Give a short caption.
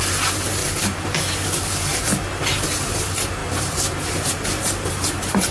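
Hands mixing and kneading a mashed-potato and chicken-mince mixture in a bowl.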